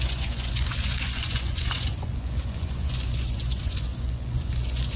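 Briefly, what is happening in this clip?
Water from a hose gushing in a steady stream onto wet straw and muddy ground, splashing.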